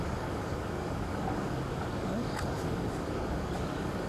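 Steady low background rumble and hiss with no clear source, broken by one sharp click about two and a half seconds in.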